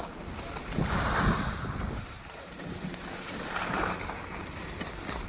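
Skis scraping and carving over packed, tracked snow in hissing swells about every two seconds, with wind rumbling on the camera's microphone.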